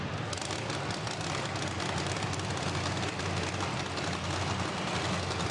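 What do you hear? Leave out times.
Several monster trucks' supercharged V8 engines running at once: a loud, dense, steady rumble.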